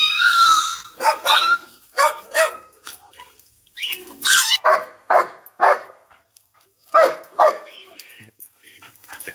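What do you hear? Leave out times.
German Shepherd barking.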